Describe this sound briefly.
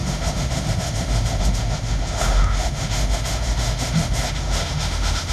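Angled makeup brush sweeping powder bronzer over the skin: a faint, repeated brushing rub.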